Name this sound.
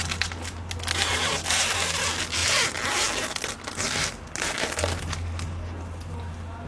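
packaging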